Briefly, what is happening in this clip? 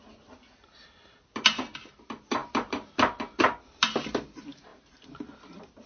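Metal kitchen tongs clacking and scraping against the stainless steel inner pot of an Instant Pot as pieces of roast are lifted out.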